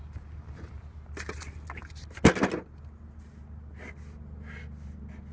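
Pencil writing on paper on a clipboard, faint short scratching strokes, preceded about two seconds in by a brief loud bump of handling noise.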